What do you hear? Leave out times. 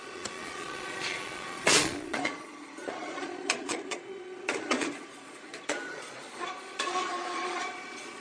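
Rice cake puffing machine running through its press cycle.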